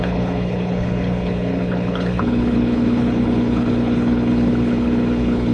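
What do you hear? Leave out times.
Asahi espresso machine switched on with a click, its pump starting a loud steady hum while brewing espresso.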